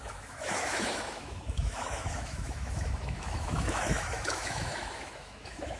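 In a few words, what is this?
waves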